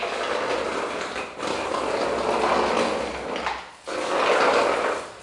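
Paint roller loaded with thick wall paint rolling up and down a wall, making a rolling noise in three long strokes, with short breaks about one and a half seconds in and about four seconds in.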